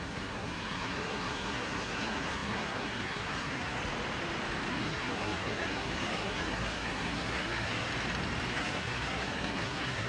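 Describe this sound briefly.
Street ambience of road traffic: a steady rushing noise.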